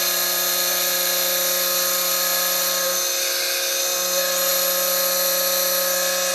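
Brushless motor of a DIY tool post grinder running steadily at about 1,200 rpm on a VESC speed controller: a steady electric hum and whine made of several level tones. The hum wavers briefly about halfway through. The motor has a little run-out.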